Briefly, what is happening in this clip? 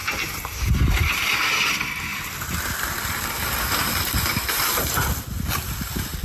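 Crunching and rustling of footsteps through dry leaves and brush over old track.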